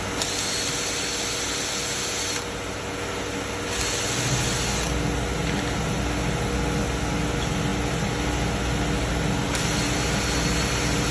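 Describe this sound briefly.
CNC router machining wood, with its spindle and dust extraction running steadily.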